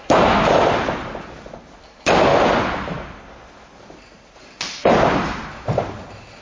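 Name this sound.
wrestling ring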